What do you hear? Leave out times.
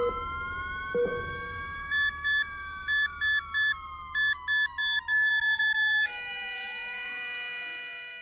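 Sound-designed car crash over a black screen.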